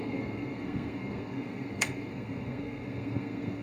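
Steady low fan hum from the running bench equipment, with two sharp clicks, one about halfway through and one near the end.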